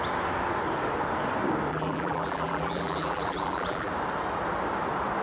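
Outdoor ambience of steady distant traffic noise, with a songbird singing a short phrase of quick descending notes at the start and again about halfway through. A faint low engine hum comes in for a second or two near the middle.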